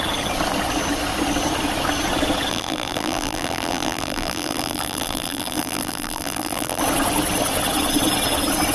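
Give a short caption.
Night insect chorus: crickets and bush-crickets chirping in steady repeated pulses.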